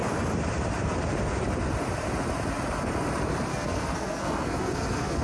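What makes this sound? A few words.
excavator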